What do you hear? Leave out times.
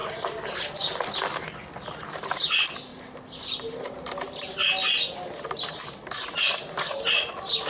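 White ringneck dove squabs preening and fluttering their wings, with feather rustling and wing flaps. Many sharp little clicks and short high chirps come through at irregular intervals.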